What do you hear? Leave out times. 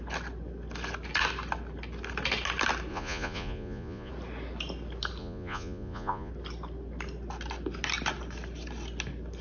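Thin plastic candy tray and container being handled and prodded with chopsticks: scattered sharp clicks, taps and crinkles, over a faint low hum.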